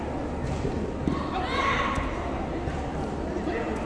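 Echoing voices in a large sports hall, loudest about two seconds in, over a steady murmur, with a sharp click just after.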